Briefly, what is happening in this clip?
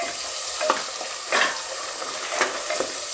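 Chopped onion frying in hot oil in a pressure cooker.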